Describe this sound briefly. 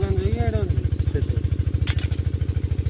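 An engine running steadily at a constant speed, a continuous low pulsing drone, with faint voices in the background at times.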